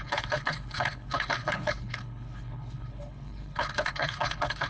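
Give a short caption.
Blue tit pecking at the inside wall of its nest box.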